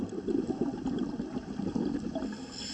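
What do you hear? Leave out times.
A scuba diver breathing through a regulator underwater.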